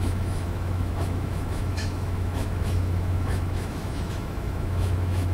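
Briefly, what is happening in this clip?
Graphite pencil sketching on paper: faint, short, irregular scratching strokes, over a low steady hum.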